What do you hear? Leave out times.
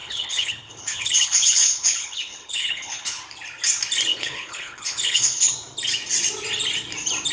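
Pet budgerigars chattering: a nearly unbroken stream of rapid, high chirps and squawks.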